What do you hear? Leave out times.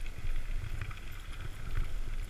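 Mountain bike rolling over a gravel trail, heard from a camera mounted on its handlebar: a steady low rumble of tyre and ride noise.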